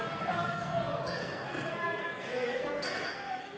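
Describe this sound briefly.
Basketball game in an echoing gym: a ball dribbling on the hardwood, sneakers squeaking and players and spectators shouting.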